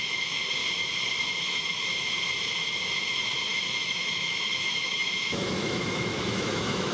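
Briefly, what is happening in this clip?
Pratt & Whitney F100-PW-220 turbofan engines of an F-15 Eagle running on the ground with a steady high-pitched whine made of several tones.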